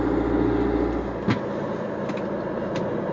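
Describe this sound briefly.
Boat engine running.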